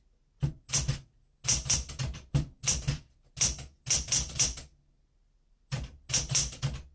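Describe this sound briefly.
Fast touch-typing on a Smith-Corona Galaxie Deluxe manual typewriter set to low touch pressure.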